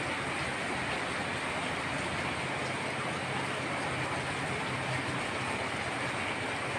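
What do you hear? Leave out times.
Heavy rain falling steadily on a road, a continuous loud hiss, with motorcycle engines passing by on the wet road.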